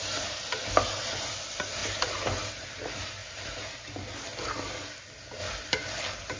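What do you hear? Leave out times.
Spiced masala frying and sizzling in a pressure cooker as a wooden spatula stirs and scrapes through it, with sharp knocks of the spatula against the pot now and then.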